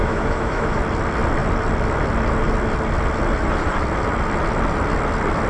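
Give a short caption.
Steady wind and road noise from a Lyric Graffiti e-bike riding along a paved street, with a faint steady hum underneath.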